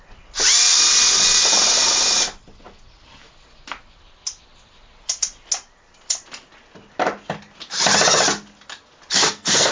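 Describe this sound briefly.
Power drill running in bursts.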